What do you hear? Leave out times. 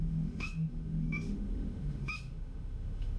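Tomcat in heat calling for a female.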